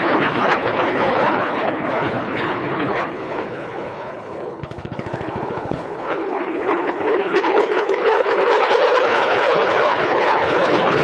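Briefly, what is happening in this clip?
Fighter jet engines, an F-22A Raptor among them, roaring through low passes, the noise sweeping up and down as the jets go by.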